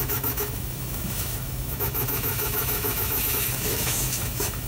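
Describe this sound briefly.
Coloured pencil scratching faintly on toothy mixed-media paper in quick runs of small circular strokes.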